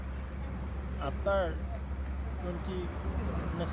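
Low, steady rumble of road traffic behind a man's voice, easing off about three seconds in.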